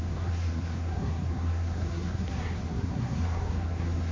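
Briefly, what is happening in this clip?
Harbour ferry's engines droning steadily: a strong, even low hum with a thin steady whine above it, under a light rush of water and air on the open deck.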